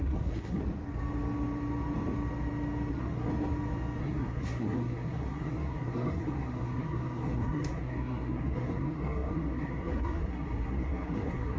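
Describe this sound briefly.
Tosa Kuroshio Railway 8000-series diesel railcar running along the line, heard from on board.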